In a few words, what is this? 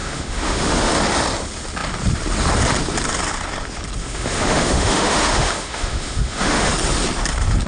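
skis on snow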